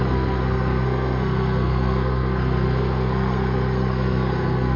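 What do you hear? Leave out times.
Pressure washer engine running at a steady speed with an even, unchanging hum while the wand sprays.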